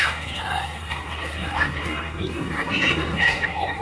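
Children's voices, chatter and a few high-pitched shouts from kids playing on an inflatable slide, over a steady low hum.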